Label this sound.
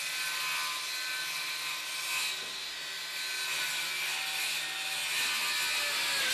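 circular saw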